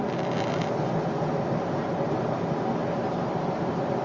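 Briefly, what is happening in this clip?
Steady cabin noise inside a Boeing 747-8I airliner in descent: the drone of its GEnx turbofan engines and the airflow rushing past the fuselage.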